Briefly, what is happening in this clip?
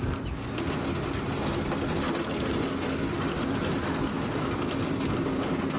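Steady loud rolling and rattling noise of a small vehicle moving along a paved street, with a steady low hum under it.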